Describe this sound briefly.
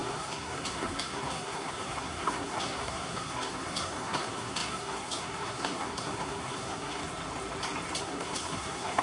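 Floured chicken drumsticks deep-frying in hot corn oil: a steady sizzle dotted with frequent small crackles and pops. A faint steady hum runs underneath.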